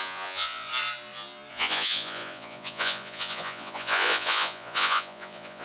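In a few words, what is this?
sledgehammer impact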